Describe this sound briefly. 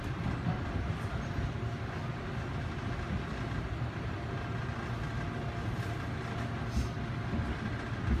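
Korail 3000-series electric train heard from inside the passenger car while running: a steady rumble of wheels and car body with a faint, steady whine above it.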